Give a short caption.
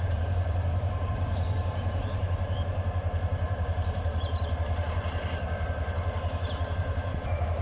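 Class 35 GM-EMD diesel-electric locomotive running as it moves slowly through the yard.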